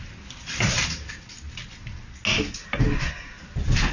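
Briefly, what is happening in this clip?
Wooden spoon stirring a thick mince-and-vegetable sauce in a large pan: irregular wet clicks and knocks of the spoon against the pan and food, with quiet gaps between them.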